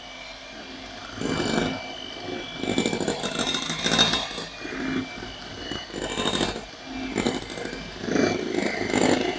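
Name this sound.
hand mixer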